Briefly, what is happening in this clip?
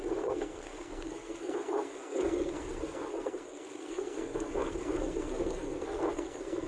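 Rain falling on a car, heard from inside the cabin.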